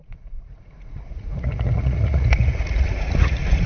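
Underwater sound picked up by a camera below the surface: a steady low rumble of moving water with scattered sharp clicks, fading in over the first second and a half.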